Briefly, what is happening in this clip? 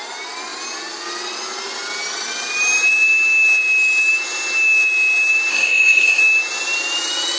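Electric RC helicopter's motor and gearing spooling up a Vario two-bolt five-blade rotor head.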